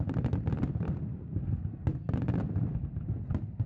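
A barrage of aerial firework shells bursting, many sharp bangs a second overlapping over a continuous low rumble.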